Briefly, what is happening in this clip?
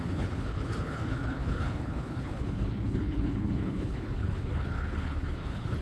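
Street traffic.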